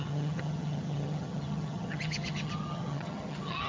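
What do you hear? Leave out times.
Farm ambience.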